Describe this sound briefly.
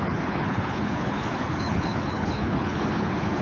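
Wind buffeting the phone's microphone in a steady low rumble, mixed with the wash of surf breaking along the jetty.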